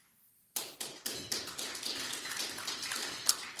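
Audience applauding, a dense patter of hand claps starting about three quarters of a second in and running on at a steady level.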